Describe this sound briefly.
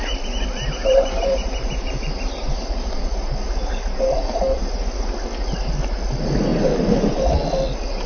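Night chorus of crickets: a steady, evenly pulsed high trilling.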